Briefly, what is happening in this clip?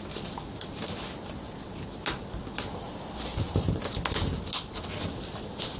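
A sheet of A4 paper being folded and creased by hand.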